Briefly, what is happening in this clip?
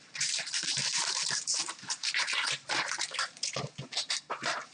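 Trading-card box and pack wrappers being handled, torn open and crumpled: irregular bursts of crinkling and ripping, with a few sharp clicks.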